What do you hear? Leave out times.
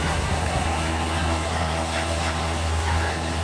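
Hitachi ZX48U mini excavator's diesel engine running steadily with a constant low hum while the hydraulic boom lifts the bucket.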